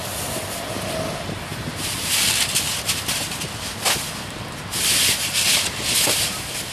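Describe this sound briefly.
An orange plastic rod rubbing over a cat's cheek and chin fur, heard as two stretches of scratchy hiss with a few light clicks, over a steady low rumble.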